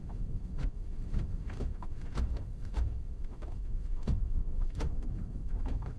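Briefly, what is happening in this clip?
Small water chop slapping irregularly against the hull of a small skiff, over a steady low wind rumble on the microphone.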